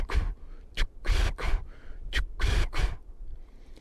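A man blowing voiceless breath puffs in the cadence of the word "Chicago", three times over, each a short puff then a longer one. This is the exhale pressure and rhythm meant to be blown into a California (valley) quail call.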